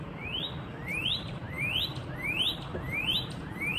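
Male northern cardinal singing a series of clear rising whistled notes, a steady "whoit, whoit" repeated about six times, roughly one and a half notes a second.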